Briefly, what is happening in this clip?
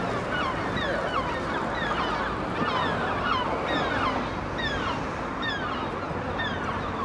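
Gulls calling throughout, many short falling cries overlapping one another, over a steady background rush.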